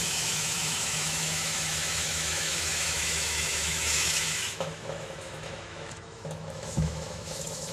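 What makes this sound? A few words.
water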